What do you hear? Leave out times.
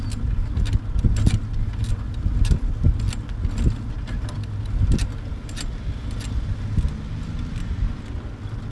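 Low wind rumble on the microphone together with the clatter and rattle of a bicycle-towed dog trailer rolling over a paved path, with frequent small clicks and knocks throughout.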